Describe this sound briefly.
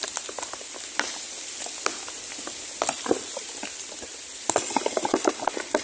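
Irregular rustling and sharp crackling clicks in bursts, as of leaves and twigs in a bird's nest being disturbed, heaviest in a few clusters with quieter stretches between.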